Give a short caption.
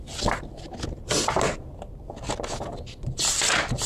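Pages of a spiral-bound paper planner being flipped over, a run of short rustling paper swishes several times.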